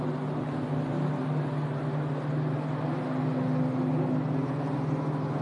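Jet ski engine running steadily as the craft speeds past across the water.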